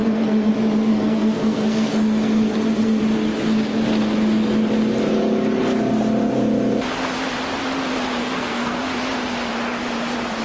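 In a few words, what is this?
outboard motor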